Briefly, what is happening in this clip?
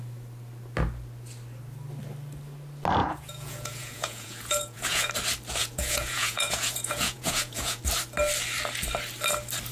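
A spatula stirs rolled oats and nuts coated in maple syrup in a glass bowl: the oats rustle, and the spatula scrapes and clinks against the glass. A single sharp knock.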